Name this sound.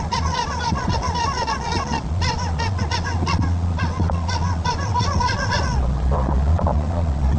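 squeaky toy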